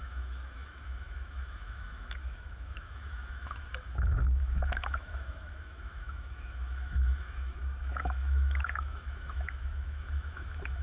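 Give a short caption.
Water slapping and splashing against a kayak and its paddle blades as it is paddled through choppy water, with wind rumbling on the bow-mounted camera's microphone.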